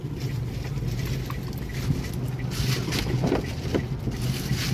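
A steady low mechanical hum, like a motor running, with cloth rustling close to the microphone in short bursts from about the middle onward.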